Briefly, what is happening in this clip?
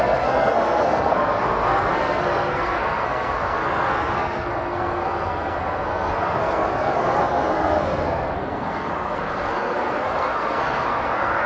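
Dense motorway traffic: lorries and cars passing at speed, a steady tyre roar that swells and eases as vehicles go by, under a low diesel engine drone.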